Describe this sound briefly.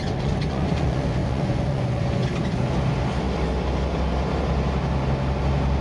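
Diesel intercity bus heard from inside its cabin while under way in slow traffic: a steady low engine drone with road and cabin noise.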